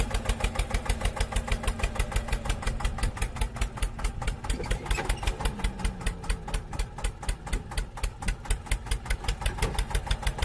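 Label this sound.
tractor engine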